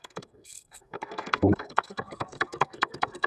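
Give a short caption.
Floor jack being worked to raise the car: a long, fast run of metallic clicks and rattles with a few heavier knocks.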